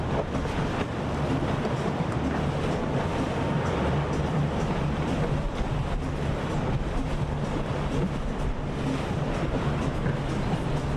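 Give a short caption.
Boat engine running steadily under a loud, dense rushing noise.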